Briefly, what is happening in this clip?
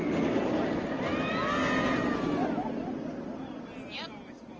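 Kumba, a B&M steel looping roller coaster, with a loaded train passing close on the track.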